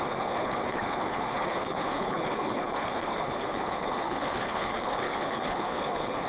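Steady road noise of a vehicle driving at speed: tyre and engine noise heard from inside the cabin, even throughout.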